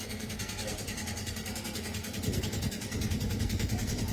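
Engine of a wooden lake tourist boat running steadily under way, with an even, rapid rhythm to its note.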